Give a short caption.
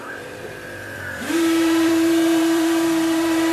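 Electric random-orbital sander/polisher running on a wood-and-epoxy tabletop, its motor whine wavering as it is pressed and moved.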